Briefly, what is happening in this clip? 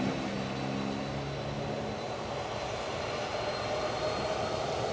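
Boeing 747-400F freighter's four turbofan engines running with a steady jet rumble and whine.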